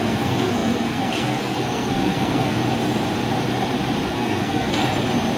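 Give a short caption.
UCR-T1650 pallet stretch wrapping machine running: the turntable drive and film carriage give a steady mechanical hum.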